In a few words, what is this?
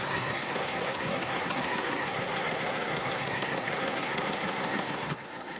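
car engine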